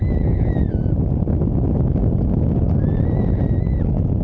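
A rider screams twice on a speeding wooden roller coaster, each a high, wavering scream about a second long, the second about three seconds in. Under the screams is a steady rush of wind on the on-board microphone and the rumble of the coaster train on the track.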